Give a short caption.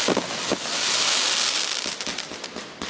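Aerial fireworks bursting in quick succession.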